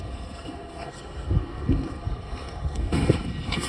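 Wind buffeting the microphone outdoors: a steady low rumble, with a few dull thumps and a sharp knock near the end.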